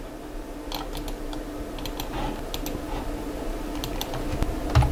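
Computer keyboard and mouse clicks: a handful of separate key presses as a web address is copied and pasted. The strongest click comes near the end. A faint steady hum runs beneath.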